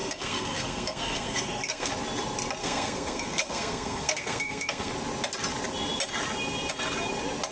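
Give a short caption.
Flat steel spatula scraping and knocking against a large iron tawa as pav bhaji is mashed and spread, with many quick sharp clanks throughout.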